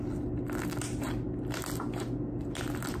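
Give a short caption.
Pink slime being squished and pressed by hand on a tabletop, giving short sharp pops and clicks as trapped air bursts.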